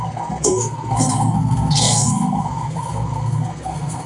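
A machine running with a steady low hum. Short hissing bursts come through about half a second, one second and two seconds in.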